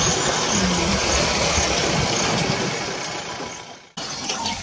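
A safari vehicle's engine idling, a steady low running noise. It fades, cuts out for an instant about four seconds in, then returns quieter.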